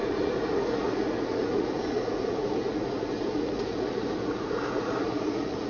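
Steady background hum and hiss of a large indoor hall, with no distinct events, and one short sharp click at the very start.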